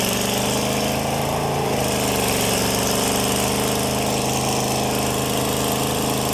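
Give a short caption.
Combine harvester's engine running hard close to the cab, its pitch rising and falling as the throttle is worked.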